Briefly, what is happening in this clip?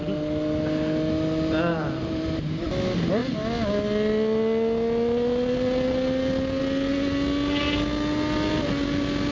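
Triumph Daytona 675 inline-triple engine under load, accelerating through the gears: the pitch climbs steadily in each gear and drops at each upshift, several times over.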